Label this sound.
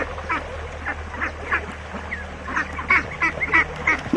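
duck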